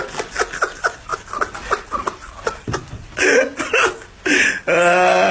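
A person's voice making a rapid string of short hiccup-like sounds, followed by a few loud voiced calls near the end that cut off abruptly.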